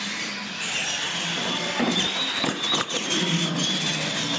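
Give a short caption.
Radio-controlled monster trucks racing on a concrete floor.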